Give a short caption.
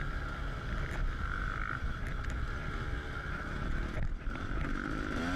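KTM 300 EXC two-stroke single-cylinder dirt bike engine running under load, its revs rising and falling as it rides the rough track. A few sharp knocks stand out over the engine.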